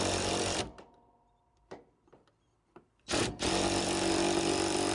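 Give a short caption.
DeWalt cordless impact driver hammering a seat-mounting bolt tight, in several runs with pauses between them.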